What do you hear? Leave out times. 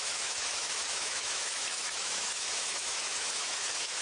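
Rain falling steadily, an even unbroken hiss of drops with no thunder or other events.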